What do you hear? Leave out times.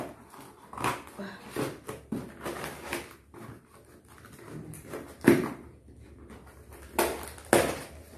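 A parcel box being opened by hand: irregular rustling and scraping of the packaging with a string of sharp knocks.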